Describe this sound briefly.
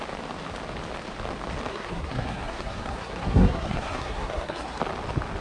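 Steady rain falling on hard surfaces, a fine continuous patter.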